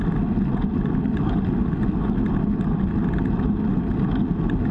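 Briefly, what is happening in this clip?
Steady loud wind rumble and road noise from a bicycle-mounted camera moving at racing speed, unbroken throughout.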